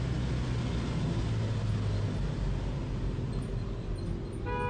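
Steady rumble of road traffic. Near the end comes a brief, steady-pitched tone, the loudest moment.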